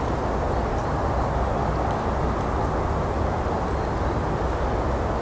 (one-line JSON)
{"title": "вулиця Шмідта, Костянтинівка, Донецька область, Украина - Звуки птиц в кустах", "date": "2018-10-10 08:23:00", "description": "Пение птиц в кустах и деревьях", "latitude": "48.53", "longitude": "37.69", "altitude": "82", "timezone": "Europe/Kiev"}